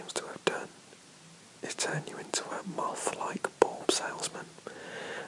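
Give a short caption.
A man whispering, reading aloud in short phrases.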